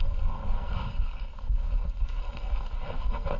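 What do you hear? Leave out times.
Wind rumbling on the microphone.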